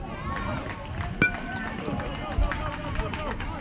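Several spectators' voices calling out at once during a youth baseball play, with one sharp knock about one and a half seconds in.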